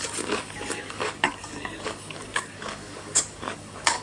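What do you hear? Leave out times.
Metal chopsticks clicking and scraping against a stainless steel bowl and plates while eating tteokbokki: irregular sharp clicks and small clatters.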